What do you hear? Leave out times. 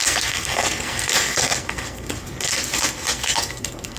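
Clear plastic zip bag of freeze-dried candy crinkling and crackling as it is handled and opened.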